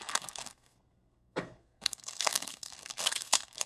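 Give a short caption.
A hockey card pack's wrapper being torn open and crinkled by hand, in irregular crackling bursts.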